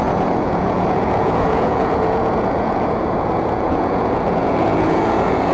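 Motor scooter running at a steady cruising speed: steady rush of wind on the microphone over the engine, with a faint steady whine.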